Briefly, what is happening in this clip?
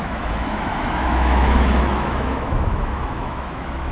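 Road traffic.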